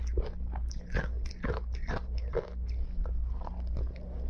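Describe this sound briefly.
Close-miked crunching and chewing of crushed ice dusted with milk powder and matcha, bitten off a spoon: dense, crackling crunches throughout, over a steady low hum.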